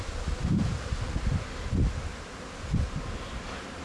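Wind buffeting the microphone in irregular low rumbling gusts, the strongest at about one, two and three seconds in.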